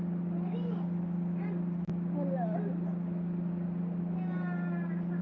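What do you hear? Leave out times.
A steady low hum, with faint voices heard now and then over it.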